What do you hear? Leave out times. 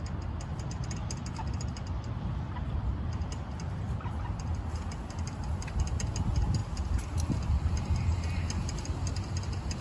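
Outdoor background noise.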